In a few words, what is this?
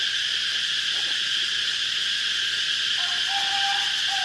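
insects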